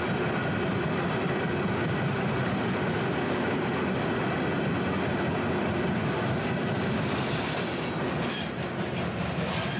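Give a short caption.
Freight train of loaded steel-coil cars rolling past: steady rumble and clatter of wheels on the rails.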